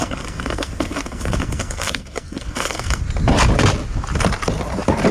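Irregular crackling and clicking from hands handling fishing tackle while a jumping jig is rigged with an assist hook.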